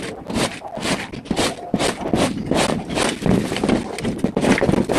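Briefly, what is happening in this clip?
Battery-powered mini chainsaw cutting through a tree branch: a dense, irregular rattle of sharp clicks as the chain bites into the wood.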